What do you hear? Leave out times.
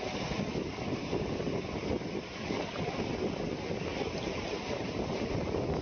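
Fishing boat's engine running steadily at an even level.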